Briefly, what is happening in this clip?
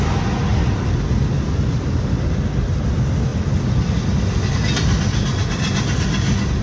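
Steady low rumble heard from inside a moving Ford car, tyre and engine noise mixed with the rumble of a train running on the nearby tracks.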